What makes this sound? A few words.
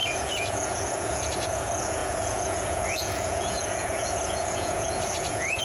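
insects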